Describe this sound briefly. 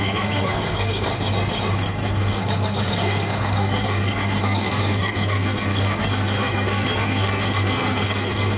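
Tibetan chak-pur, ridged metal sand funnels, being rasped with a metal rod drawn along their ridges. The vibration trickles coloured sand out onto a sand mandala. Several of them rasp at once in a continuous, fine scraping.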